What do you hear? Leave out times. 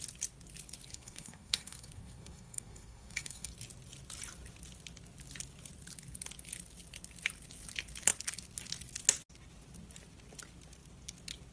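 Wet, water-soaked soap being squeezed and crumbled by hand: a steady, irregular wet crackling and squishing.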